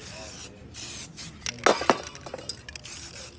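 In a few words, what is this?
spray can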